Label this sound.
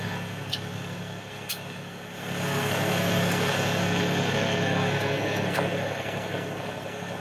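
excavator engine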